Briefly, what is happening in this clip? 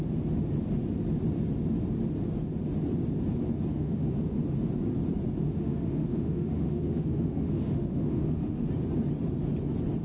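Steady low roar of an airliner's jet engines and rushing air, heard inside the passenger cabin during the climb after takeoff.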